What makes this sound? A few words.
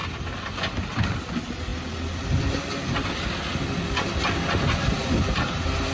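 garbage truck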